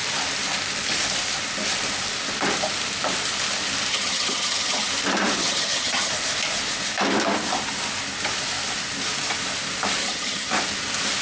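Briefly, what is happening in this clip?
Wiener sausages and vegetables sizzling in a frying pan as they are stir-fried and tossed with a wooden utensil that knocks and scrapes against the pan now and then.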